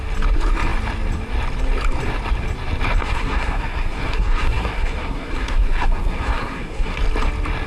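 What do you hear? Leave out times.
Paddle strokes dipping and splashing in the water, with irregular light knocks, over a steady low rumble.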